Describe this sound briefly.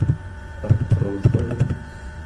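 Typing on a computer keyboard: irregular quick runs of key clicks, each with a low thump, over a steady electrical hum.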